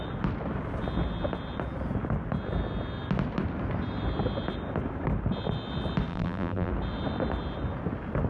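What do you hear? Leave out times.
Aerial fireworks display: shells bursting in quick succession.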